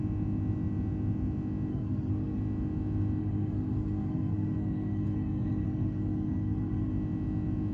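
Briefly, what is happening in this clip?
Boeing 767-300 cabin noise from a window seat while the jet climbs after takeoff: the engines and rushing air make a steady, loud rumble with a constant hum running through it.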